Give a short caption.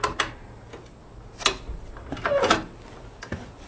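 A few sharp knocks and clicks of metal parts being handled, four or five strikes at irregular intervals.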